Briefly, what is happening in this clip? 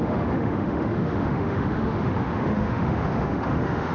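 Steady wind buffeting the microphone, a constant rushing noise that never lets up.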